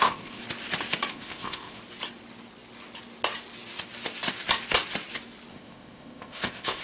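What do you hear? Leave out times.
A metal utensil scraping and clicking against a frying pan as pork and kimchi are stir-fried, with a faint sizzle.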